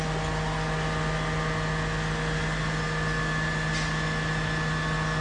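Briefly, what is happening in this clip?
Steady electric hum of laundry pressing machinery, with a strong low drone and several steady higher tones and no change in level.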